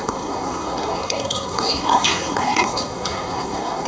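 Tennis balls being struck with rackets and bouncing during a rally: a few faint pocks, then one sharp, loud racket hit nearly three seconds in.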